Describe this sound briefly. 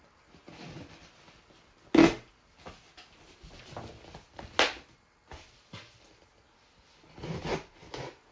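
A knife blade scraping and slicing through packing tape on a cardboard box.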